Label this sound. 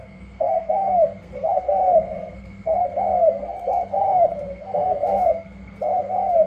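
spotted dove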